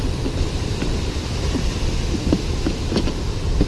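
Steady low outdoor rumble with scattered light clicks and scrapes as a cat is pushed into a hard plastic pet carrier.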